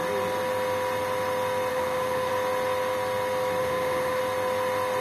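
A steady electrical hum, a constant tone held at one pitch over a low hiss.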